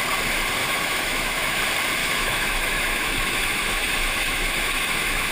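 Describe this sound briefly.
Rushing whitewater of a class IV rapid, a steady rush of water heard from a kayak running through it.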